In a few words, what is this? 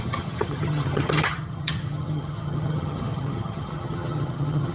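torque wrench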